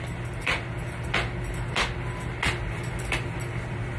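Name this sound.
click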